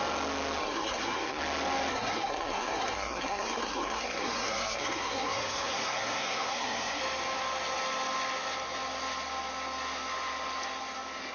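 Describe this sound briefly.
Passenger train passing close by.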